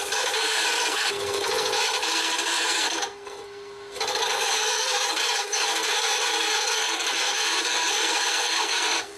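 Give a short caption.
A turning tool cutting a spinning Alumilite cast-resin blank on a lathe: a rasping scrape in irregular bursts as the tool engages and lifts off.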